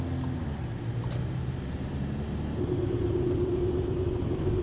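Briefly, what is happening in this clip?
Camper van driving at road speed, heard from inside the cab: steady engine drone and tyre and road rumble.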